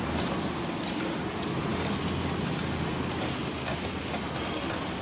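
Steady outdoor background din with a low rumble like road traffic, broken by scattered sharp clicks and knocks.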